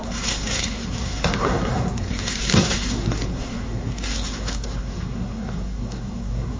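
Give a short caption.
A soup spoon stirring a pot of ridge gourd and chicken-ball soup, with a few light knocks of the spoon against the stainless-steel pot.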